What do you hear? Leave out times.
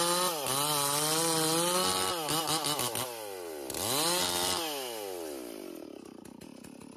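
Stihl MS440 two-stroke chainsaw at full throttle sawing through a felled ylang tree trunk.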